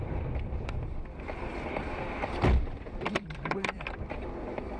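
Steady road and engine noise inside a moving car, with one loud thump a little past the middle, followed by a quick run of sharp knocks and a short wavering tone.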